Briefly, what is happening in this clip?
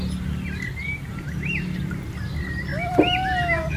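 Birds chirping and calling with many short rising and falling notes and a fast rattling trill, over a steady low background rumble.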